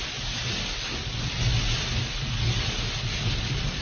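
Heavy rain and road noise heard inside a moving car: rain hissing on the roof and windscreen and tyres running through standing water, over a steady low rumble of the car.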